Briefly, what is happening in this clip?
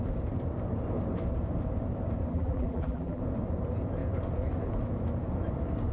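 Coach bus driving at highway speed, heard from the driver's cab: a steady drone of engine and road noise with a constant hum running through it.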